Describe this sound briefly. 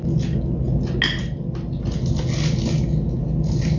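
Chopsticks clicking and clinking against plates, with eating sounds, over a steady low hum.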